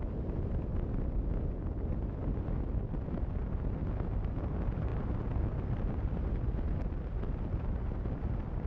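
Wind rumbling over the microphone of a motorcycle riding at road speed, with the bike's running noise mixed in: a steady low noise that never lets up.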